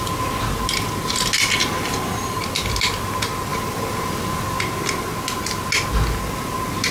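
Snap-off utility knife blade shaving excess plastic from a small plastic kit part, heard as a scatter of faint, irregular clicks and scrapes.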